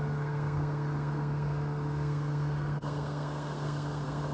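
Outboard motor running steadily with the boat underway, one steady engine note over the rush of water and wind along the hull. A short break about three seconds in, after which the same engine sound carries on.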